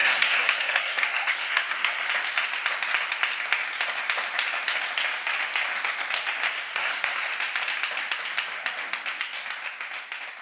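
A small audience applauding, the clapping slowly getting quieter and dying away near the end.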